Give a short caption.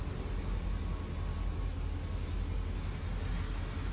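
Freight train cars rolling past: a steady rumble of steel wheels on the rails.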